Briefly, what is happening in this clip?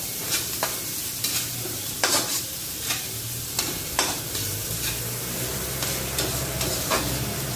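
Metal spatula scraping and clinking against a metal wok again and again while diced pork belly sizzles and fries in oil.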